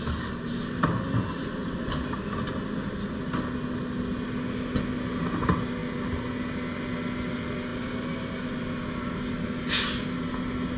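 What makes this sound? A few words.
garbage truck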